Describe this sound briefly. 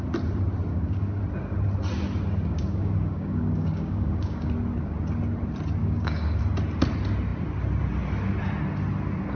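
Weight plates being loaded onto a hanging barbell: scattered metallic clanks and knocks as the plates slide onto the bar sleeves.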